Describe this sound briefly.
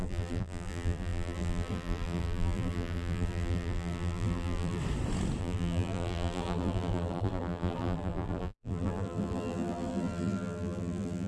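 Street traffic heard from a moving vehicle: a steady rush of road and wind noise on the microphone.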